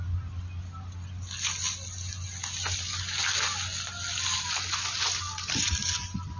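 Ripening rice plants rustling and crackling as their leaves and grain heads are brushed aside, from about one and a half seconds in for some four seconds, then a few light knocks near the end.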